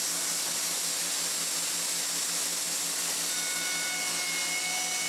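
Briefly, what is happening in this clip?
A dust collector hums steadily.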